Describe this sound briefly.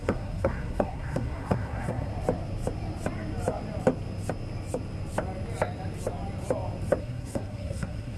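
Cleaver slicing a peeled jicama into thin rounds on a thick wooden chopping board.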